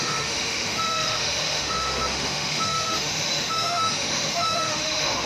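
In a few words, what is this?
reversing alarm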